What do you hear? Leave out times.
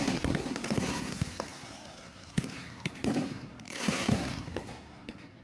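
Consumer fireworks going off in a rapid barrage: overlapping bangs from bursting shells and dense crackling.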